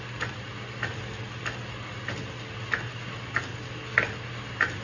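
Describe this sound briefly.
Epson SureColor P405 DTF printer printing.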